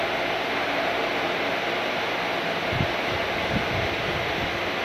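Steady hiss of background room noise, with two faint low thumps about two and a half and three and a half seconds in.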